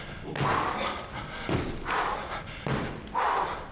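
Sneakers landing on a wooden gym floor during barbell jump squats: three thuds a little over a second apart, with hard breaths between them.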